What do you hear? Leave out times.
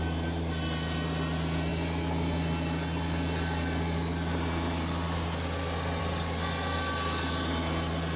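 Kubota BX1870 subcompact tractor's diesel engine running steadily, a constant low hum with no change in pitch.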